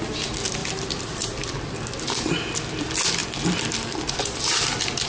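Tan packing-tape wrapping being peeled and crumpled by hand: irregular crinkling and crackling rustles, with a few louder crackles in the middle and later part.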